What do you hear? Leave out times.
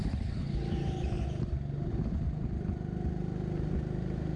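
Go-kart engine running hard on track, its pitch rising and falling repeatedly as the throttle comes on and off.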